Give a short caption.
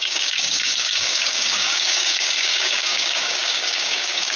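Hot oil sizzling and crackling around whole climbing perch (Anabas testudineus) deep-frying in a wok.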